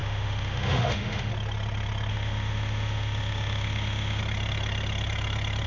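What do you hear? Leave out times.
Kubota M6040 tractor's four-cylinder diesel engine running steadily, with occasional clanks and knocks.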